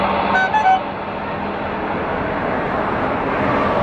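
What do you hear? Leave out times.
Boeing 777-300ER's GE90-115B turbofans running at taxi thrust: a steady jet rumble and hiss.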